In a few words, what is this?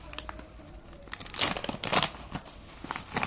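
plastic packaging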